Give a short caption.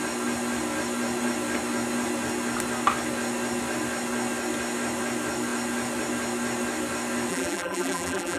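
KitchenAid Classic tilt-head stand mixer running steadily, its beater working cake batter in a steel bowl.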